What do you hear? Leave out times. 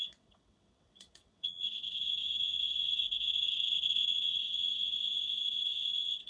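Piezo buzzer wired into a K-II EMF meter sounding a steady high-pitched tone as the meter picks up the field of a fluorescent tube.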